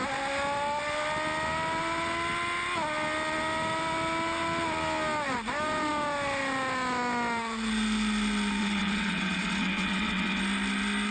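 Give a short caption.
Honda CB1000R's inline-four engine at racing revs, heard onboard: it pulls up through the gears with quick upshifts.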